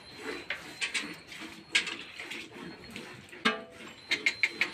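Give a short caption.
Hand milking a Gir cross cow.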